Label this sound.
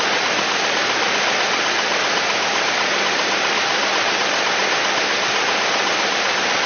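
aircraft engine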